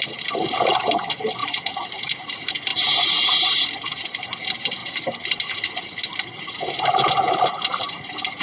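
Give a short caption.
A scuba diver breathing through a regulator underwater.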